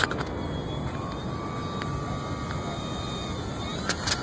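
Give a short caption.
Distant whine of an electric RC airplane's AXi 2826/10 brushless motor and propeller in flight, its pitch sliding slowly up and down with throttle and passing, over a steady rushing noise.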